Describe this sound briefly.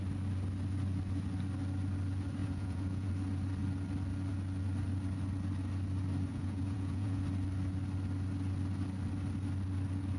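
Small plane's engine and propeller droning steadily, heard from inside the cabin during the climb after takeoff.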